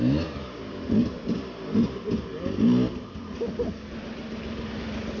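Husqvarna enduro motorcycle engine blipped with the throttle, its pitch rising and falling about once a second, then settling to a steady idle a little past halfway.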